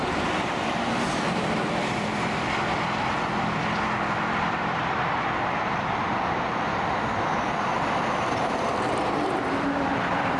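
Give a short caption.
Dual-carriageway road traffic.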